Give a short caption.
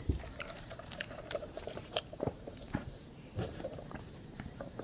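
A person eating and drinking: scattered mouth clicks and smacks.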